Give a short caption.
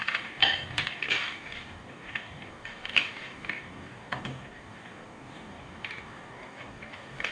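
Plastic Square-1 puzzle being speedsolved by hand.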